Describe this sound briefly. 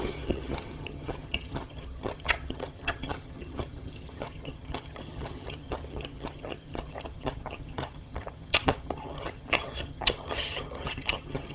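Crunchy chatpate snack being chewed with the mouth: many sharp, irregular crunches as bites of the dry spiced mix are broken up.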